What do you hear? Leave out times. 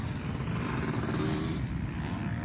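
Several motocross dirt bike engines running on the track, revving up and falling off again as the bikes ride the course, with their sounds overlapping.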